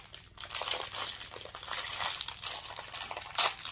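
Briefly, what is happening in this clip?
Small foil snack packet crinkling as it is handled and folded in the hands.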